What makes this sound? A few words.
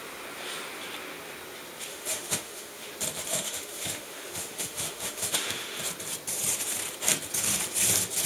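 cat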